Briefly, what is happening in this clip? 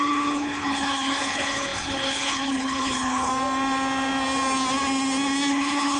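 Radio-controlled racing boat's motor running at high speed with a steady high-pitched whine.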